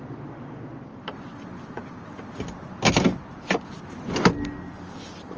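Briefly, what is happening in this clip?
Front passenger seat of a Fiat 500 Abarth being unlatched by its red strap and tipped forward.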